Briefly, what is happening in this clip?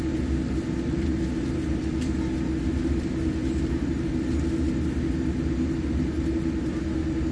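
Jet airliner cabin noise while taxiing: a steady low rumble of the engines and rolling airframe, with a steady hum over it and a few faint ticks.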